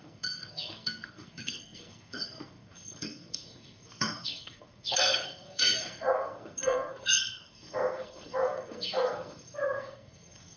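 A spoon clinking and scraping against a dish while eating, in sharp separate clicks. From about halfway on, a run of short pitched sounds comes roughly twice a second.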